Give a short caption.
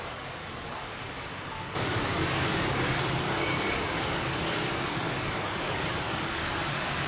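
Street traffic noise from motor scooters and cars passing, a steady wash of engines and tyres that swells and fades as they go by. It grows quieter in the latter part.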